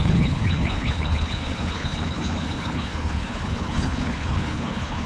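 A small bird sings a fast trill of short, evenly repeated high notes that stops about two and a half seconds in, over a steady low outdoor rumble.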